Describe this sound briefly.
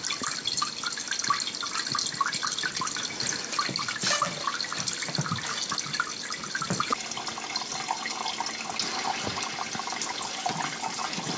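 Thin streams and droplets of water from a Kelvin water dropper falling into glass beakers, a steady trickling and splashing, with a few brief louder clicks.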